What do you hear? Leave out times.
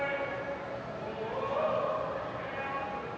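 Indistinct crowd chatter, many voices overlapping in a large indoor hall.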